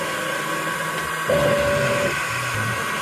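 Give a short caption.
WEEFUN Tina2 PLUS desktop 3D printer running as a print gets under way.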